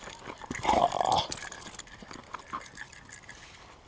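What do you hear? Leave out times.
Vizsla mouthing at a hand and licking the bug spray on it: dog mouth and breathing sounds.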